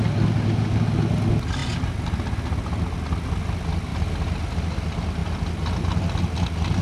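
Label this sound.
engine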